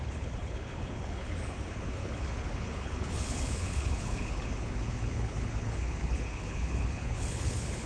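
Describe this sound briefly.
Steady low vehicle rumble.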